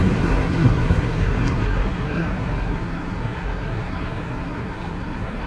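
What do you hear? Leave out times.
Empty ore hopper cars of a freight train rolling past at a grade crossing, steel wheels rumbling and clattering steadily on the rails.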